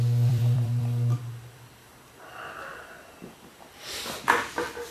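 Magnaflux magnetic-particle inspection yoke humming steadily while energised on cast iron, cutting off suddenly about one and a half seconds in. A few short breathy rushes of air follow near the end.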